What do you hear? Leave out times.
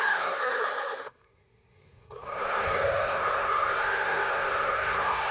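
Harbor Freight Atlas 40V 16-inch brushless battery chainsaw cutting into a tree.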